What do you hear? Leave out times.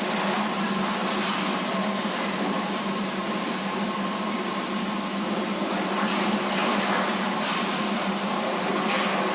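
Steady machine hum with a rushing, fan-like noise from running equipment, and a few light clicks scattered through it.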